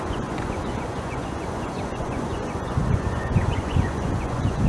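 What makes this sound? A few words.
ambience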